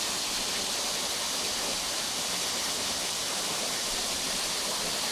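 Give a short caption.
Tall, thin waterfall spilling down a mossy rock face, a steady hiss of falling water that holds even throughout.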